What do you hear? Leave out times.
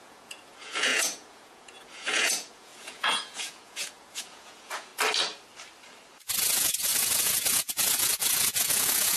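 A blade scored along a steel square in a handful of separate short scraping strokes.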